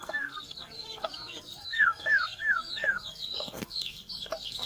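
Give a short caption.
A flock of 18-day-old free-range village chicks cheeping continuously with short, high, falling peeps.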